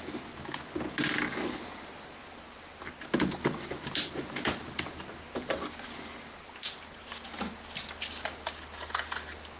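Sony A6000 camera being handled on a wooden tabletop: scattered small plastic clicks, taps and light rattles, with a louder cluster of clicks about a second in and a busy run of them through the second half.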